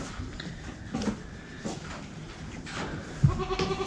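A Boer goat bleats once near the end, a short held call. Before it come scattered light knocks and shuffles of goats moving on the barn floor.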